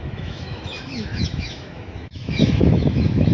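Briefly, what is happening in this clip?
Small birds chirping in short, scattered calls.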